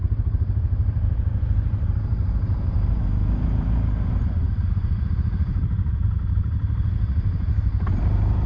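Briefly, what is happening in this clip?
Quad bike (ATV) engines running as the quads drive through mud.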